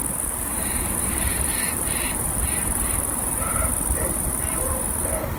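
An insect trilling in a steady high-pitched buzz that cuts off near the end.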